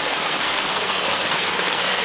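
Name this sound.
creek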